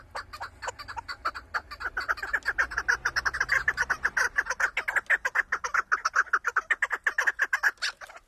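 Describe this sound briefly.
Chukar partridge calling.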